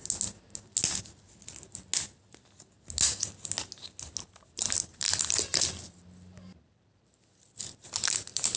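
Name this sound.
plastic wrapper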